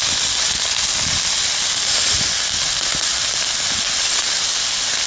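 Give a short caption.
Beef steaks frying in herb butter in a hot cast-iron pan: a steady sizzle with scattered small crackles and spits.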